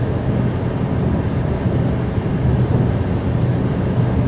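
Interior running noise of a Siemens Desiro HC (class 462) electric multiple unit under way: a steady rumble of wheels on rails with a low, even hum.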